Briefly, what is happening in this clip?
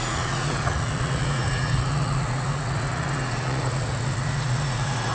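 Electric motor and propeller of a homemade aerobatic RC plane droning steadily in flight.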